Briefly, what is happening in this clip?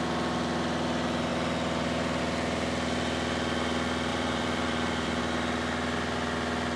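Single-engine light airplane's engine and propeller droning steadily in cruise, heard from inside the cabin.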